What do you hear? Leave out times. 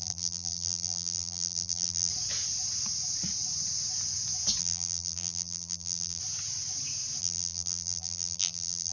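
Steady, high-pitched chorus of insects such as crickets or cicadas, with a low hum beneath it and a few faint clicks.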